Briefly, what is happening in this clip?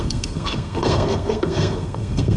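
Metal spoon and fork clinking and scraping against a copper dish while fresh noodles are tossed with butter, in short, irregular clicks and scrapes.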